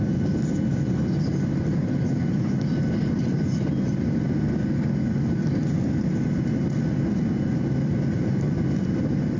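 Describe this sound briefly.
Cabin noise of a Boeing 737 climbing after take-off: the jet engines and the airflow make a steady, unchanging rush, with faint steady whining tones above it.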